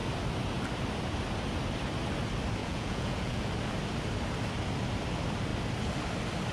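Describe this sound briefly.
Steady rush of river water pouring over a rocky ledge and weir: an even, unbroken noise.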